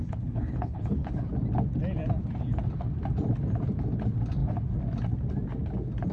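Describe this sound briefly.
Hooves of a pair of draught horses clip-clopping on a paved road as they pull a cart. Dense, even strokes run over a steady low rumble.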